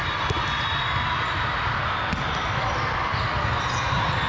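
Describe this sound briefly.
Busy volleyball tournament hall: a steady din of many voices, with volleyballs being hit and bouncing and scattered thumps throughout.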